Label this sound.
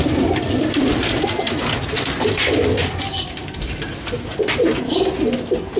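pigeon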